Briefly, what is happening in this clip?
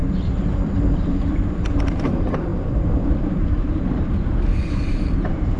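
Riding noise on an off-road trail: steady wind rush on the microphone and tyre rumble on dirt.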